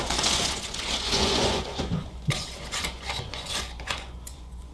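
A knock at the start, then crackling plastic rustling for about two seconds, then scattered light clicks and clinks as small metal head-unit release keys are picked out of a plastic bag on a workbench.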